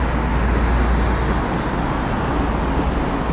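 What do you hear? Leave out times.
Steady outdoor background noise.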